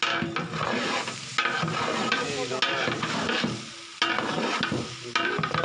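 A ladle stirring and scraping through rice in a large metal cooking pot over the fire, in repeated strokes with brief pauses between them. The rice is being turned to keep it from sticking to the bottom of the pot.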